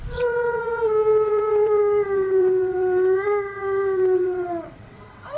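Wolf howling: one long howl that sinks slowly in pitch and drops away at its end, then a second howl starting and rising near the end.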